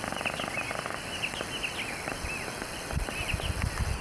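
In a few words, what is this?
junglefowl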